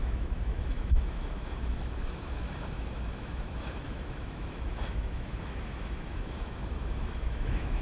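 Water rushing along a Drabant 27 sailboat's hull as it sails, with wind buffeting the microphone in a low rumble. One sharp thump about a second in.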